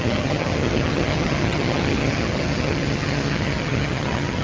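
Steady rushing noise of wind on the microphone and riding on a wet road, recorded while moving alongside cyclists.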